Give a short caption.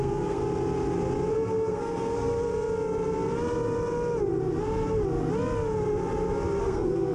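FPV quadcopter's electric motors and propellers whining, the pitch swooping up and down constantly with the throttle.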